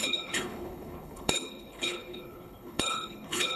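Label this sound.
level crossing bell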